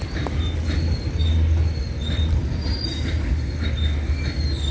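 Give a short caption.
Loaded ballast hopper wagons of a freight train rolling slowly past, with a continuous low rumble and a high, wavering squeal from the wheels that comes and goes.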